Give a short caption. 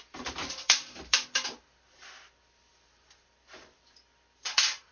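Plastic drafting triangle being slid over paper and set down on a drawing table.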